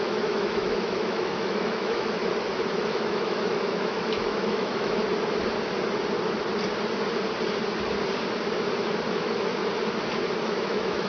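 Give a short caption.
Steady, unbroken buzzing of a clustered mass of honey bees confined in plastic package cages.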